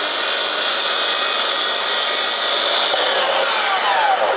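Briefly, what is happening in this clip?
Miter saw motor whining up to full speed and cutting a 45-degree return on a short upright piece of wood wainscot cap molding.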